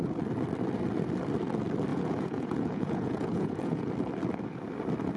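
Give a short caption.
Steady road and wind noise of a car being driven, with no speech.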